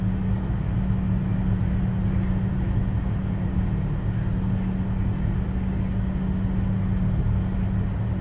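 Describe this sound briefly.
Fabric scissors cutting cotton cloth.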